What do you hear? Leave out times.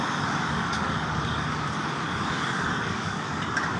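Steady roadside traffic noise from motorcycles and cars passing on a busy city road.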